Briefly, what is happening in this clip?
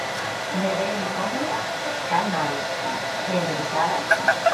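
Blow dryer running into a soft bonnet hood attachment: a steady rushing hum.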